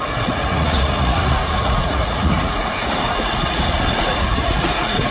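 LMS Class 3F 'Jinty' 0-6-0 tank engine moving slowly with its passenger coaches: a steady rumble of the train on the rails, with a couple of short knocks.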